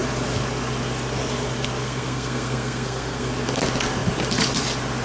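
Steady low electrical hum of a motor running in the room, with a couple of faint soft knocks about three and a half seconds in as the cat lands on the bed.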